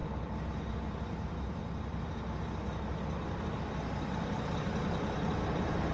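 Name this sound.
bus engine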